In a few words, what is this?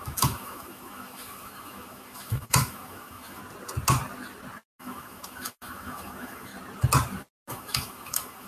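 computer mouse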